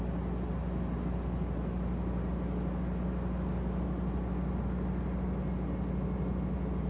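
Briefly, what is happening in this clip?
Scania N230UD double-decker bus's five-cylinder diesel engine running steadily, a constant low drone heard from inside the upper deck.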